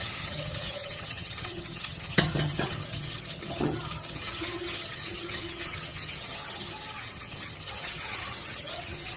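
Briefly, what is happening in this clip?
Chopped red onions sizzling in hot oil with fried ginger-garlic paste in a frying pan, stirred with a wooden spatula.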